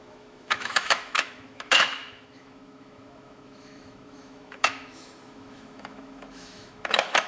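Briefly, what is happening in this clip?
Hard plastic puzzle pieces of a sliding-car traffic-jam puzzle clicking and clacking as they are pushed along and knocked against the plastic grid board. The clicks come at irregular intervals, some single and some in quick clusters, over a faint steady hum.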